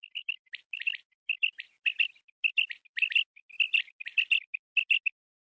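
Common quail calling: a fast run of short, high chirps, mostly in quick pairs and threes. They stop shortly before the end.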